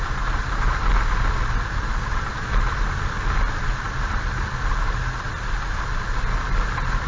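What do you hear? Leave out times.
A car driving slowly on a gravel road, heard from inside: a steady low rumble from the engine and tyres under an even hiss of road noise.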